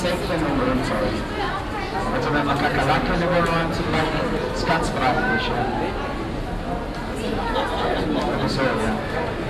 cologne, breite strasse, dumont caree
betriebsames treiben im innenbereich der laden passage, fahrten aud den rolltreppen, modreration einer tierpräsentation
soundmap nrw: social ambiences/ listen to the people - in & outdoor nearfield recordings